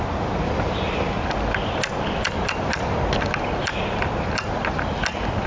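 About ten irregular sharp clicks and snaps, the first about two seconds in, over faint room tone.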